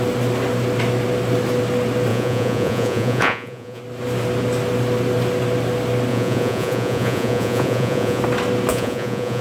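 Steady machinery hum with one clear steady tone. About three and a half seconds in, a sharp click comes and the hum cuts out for under a second, then resumes. There are a few faint light clicks near the end.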